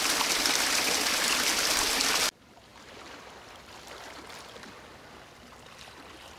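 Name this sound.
waterfall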